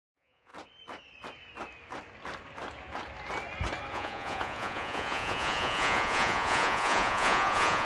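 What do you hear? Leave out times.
Audience applause with scattered cheers.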